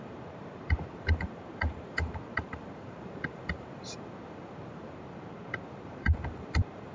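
Light clicks and taps at a computer's input, about a dozen in two bunches, from repeated tries to open a new page in a note-taking program that is not responding.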